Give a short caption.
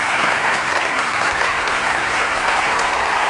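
Large audience applauding, a dense steady clapping.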